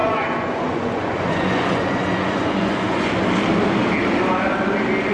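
Several hobby stock race cars' V8 engines running hard together around a dirt oval, their pitch rising and falling as they lift and accelerate through the turns.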